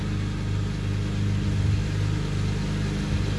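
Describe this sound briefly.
Kohler Magnum M18 air-cooled twin-cylinder engine on a Gravely garden tractor running just after starting, its pitch creeping slowly upward.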